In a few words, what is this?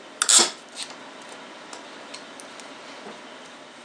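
power tool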